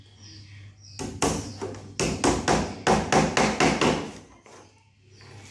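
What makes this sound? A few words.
hammer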